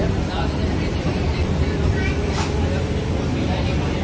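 Engine and road noise inside a moving bus: a loud, steady low rumble.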